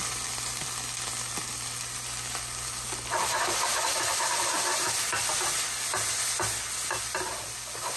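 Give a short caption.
Green beans sizzling in oil in a stainless steel skillet.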